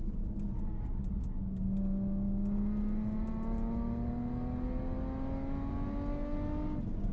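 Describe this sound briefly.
Subaru EZ30 3.0-litre flat-six engine with aftermarket headers and exhaust, heard from inside the cabin under hard track driving.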